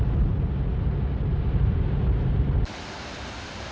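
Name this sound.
car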